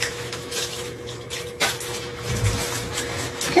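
Hands sorting through a stack of plastic packets of adhesive rhinestones and gems, giving faint scattered clicks and rustles, with one sharper click a little before halfway. A faint steady hum runs underneath.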